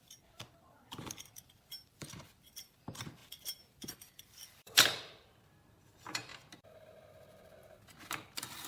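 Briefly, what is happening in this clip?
Hand-tool handling noises on a pine board: a steel rule clicking and rubbing against nails and wood, with a few sharp hammer knocks.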